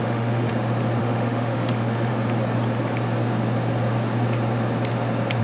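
A steady low hum with hiss over it, and about six faint light ticks of a utility-knife blade being worked under the edge of a CPU's metal heat spreader.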